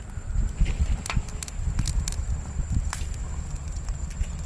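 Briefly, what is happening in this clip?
Wood fire crackling in a small portable grill.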